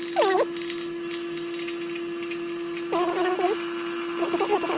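Well pump running with a steady hum as it builds pressure toward its 60 psi cut-off on a freshly repaired pressure tank. Hens cluck three times over it.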